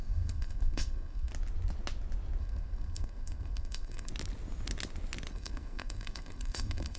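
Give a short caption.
Wood campfire of sticks and a log crackling.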